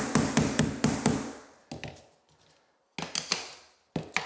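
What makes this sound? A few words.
hammer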